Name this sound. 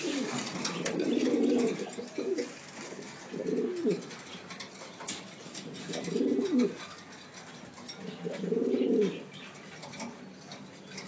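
pigeon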